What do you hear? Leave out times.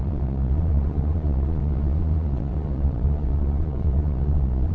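Steady low road rumble heard inside a car's cabin while driving at motorway speed: tyre and engine noise.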